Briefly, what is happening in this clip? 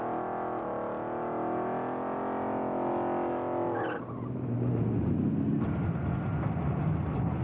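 Drag-racing American muscle-car engines revving hard and idling, their pitch sweeping up and down over and over.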